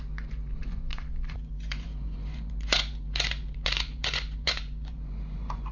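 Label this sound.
label maker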